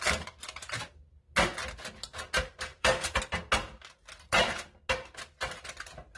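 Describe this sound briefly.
A wooden skewer jabbing holes through aluminium foil in a foil-lined metal baking pan: quick, irregular runs of crinkly taps and ticks.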